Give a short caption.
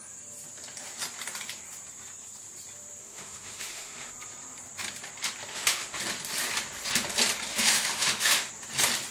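Thin wrapping paper rustling and crinkling in irregular crisp crackles as it is pulled off a roll of coloured paper by hand, with a few quieter pauses.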